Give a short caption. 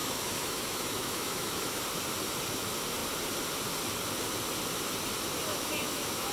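River water running, a steady, unbroken rush of noise with no pauses or surges.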